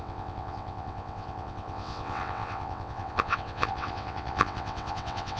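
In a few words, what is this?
ATV engine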